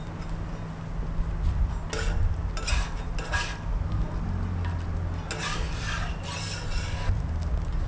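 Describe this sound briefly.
Metal spatula scraping and clinking on a round metal crepe griddle as a lace crepe is worked loose and folded, in several short strokes, over a steady low hum.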